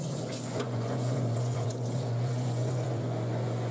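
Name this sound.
garbage disposal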